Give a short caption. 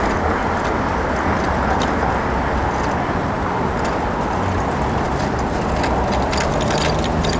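Steady rushing noise of a bicycle ride through city street traffic.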